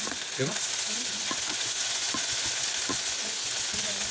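Shredded banana flower frying and sizzling in a non-stick saucepan while a slotted spoon stirs it, with a steady sizzle and a few light knocks and scrapes of the spoon against the pan.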